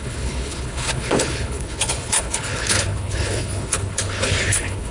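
Stiff steel wire being worked with pliers: a scattered series of about seven sharp metallic clicks and snaps over a few seconds.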